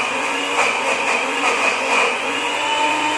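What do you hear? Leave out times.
A few knocks and clinks as the glass blender jar is handled.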